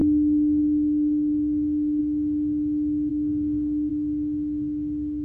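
Frosted quartz crystal singing bowl ringing one long, steady, pure tone that slowly fades. A fainter, higher tone comes in about four seconds in.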